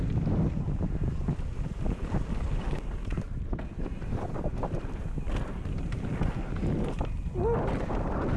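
Wind buffeting a helmet or body camera's microphone while riding a mountain bike on a trail: a steady, loud rumbling rush.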